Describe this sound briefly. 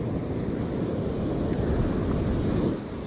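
Ocean surf breaking and washing up the beach, with wind buffeting the microphone.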